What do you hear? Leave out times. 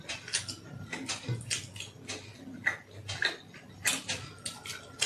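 Eating by hand, heard close up.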